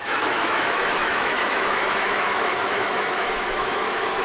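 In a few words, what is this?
ice auger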